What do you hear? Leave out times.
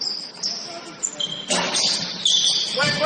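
Basketball shoes squeaking on a hardwood gym floor.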